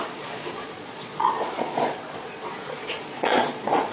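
A comb working through hair against the scalp in faint, scratchy little strokes. A single short, sharp, loud noise comes about three and a half seconds in.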